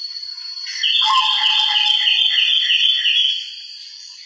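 White zebra dove (perkutut) cooing: about a second in, a low opening note and then a quick run of about eight repeated notes, some three a second, lasting two and a half seconds.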